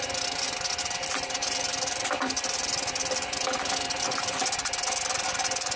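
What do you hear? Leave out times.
Aerosol spray paint can hissing steadily as black paint is sprayed onto a wooden subwoofer cabinet.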